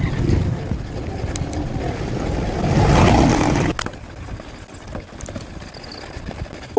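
Road noise while riding: steady traffic and wind rush, swelling as a vehicle passes about two and a half seconds in, then quieter. Two short, sharp sounds near the end.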